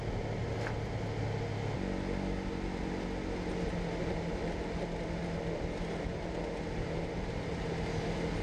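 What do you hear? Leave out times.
Polaris General XP 1000 side-by-side's engine running under way.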